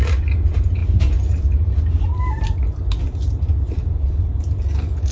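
A person eating crunchy concón (crispy pot-bottom rice) and fried chicken: irregular small clicks and crunches of chewing and of a plastic spoon against a plate, over a steady low hum.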